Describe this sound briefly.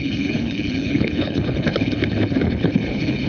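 Mountain bike riding along a dirt singletrack, heard from a bike-mounted action camera: a steady rumble and rattle of tyres and frame over the trail, with wind on the microphone, a steady high whir and scattered small clicks from roots and stones.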